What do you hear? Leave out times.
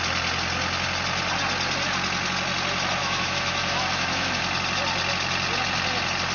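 Boom truck engine running steadily at idle while it powers the crane.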